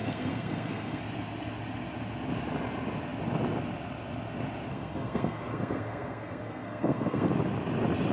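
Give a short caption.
Pakistan Railways GEU-40 diesel-electric locomotive rolling slowly past at close range: a steady engine rumble with scattered knocks from the wheels on the rails.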